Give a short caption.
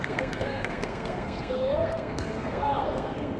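Badminton play in a large echoing hall: sharp racket hits on the shuttlecock from several courts and shoes squeaking on the court floor, over the voices of players and spectators.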